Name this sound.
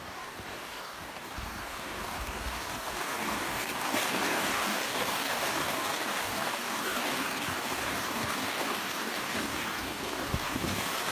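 river rapids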